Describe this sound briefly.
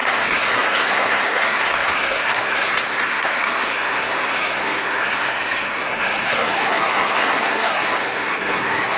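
Theatre audience applauding.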